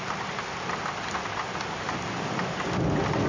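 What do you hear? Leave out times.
Thunderstorm with steady rain falling throughout.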